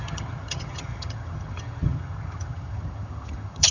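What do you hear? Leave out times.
Handling noises from fetching a steel tape measure and setting it against a copper pipe bender.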